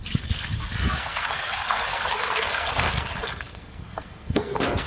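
Water pouring and splashing into a large metal wok, a steady rush that starts just after the beginning and dies away about three and a half seconds in. Then comes a shorter splash with a few sharp knocks as a large slab of raw beef is lowered into the water.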